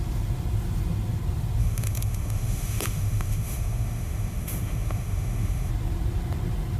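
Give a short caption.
Low, steady rumble of a car driving slowly, heard from inside the cabin.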